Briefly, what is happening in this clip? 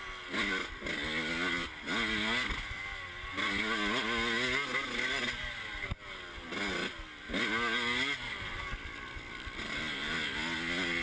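Yamaha YZ125 two-stroke single-cylinder engine revving up hard and dropping back over and over as the bike accelerates, shifts and slows on a dirt track, heard close up from the handlebars.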